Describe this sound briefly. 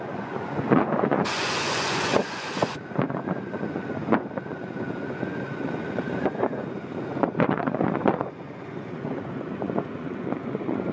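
Motorcycle engine running steadily while riding along a city street, with wind buffeting the microphone in several loud gusts.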